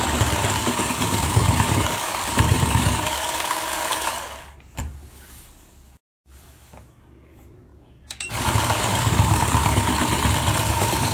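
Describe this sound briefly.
Small electric motor and plastic gears of a battery-powered toy running fast and loud, driven at high voltage from a bench power supply.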